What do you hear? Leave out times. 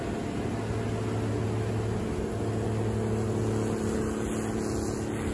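Gleaner combine harvester running while cutting wheat: a steady deep engine hum with higher droning machine tones over rushing noise.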